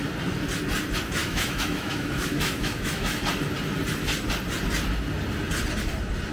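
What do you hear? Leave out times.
Freight train running past at speed: a steady loud rumble with the wagons' wheels clattering rapidly over the rail joints.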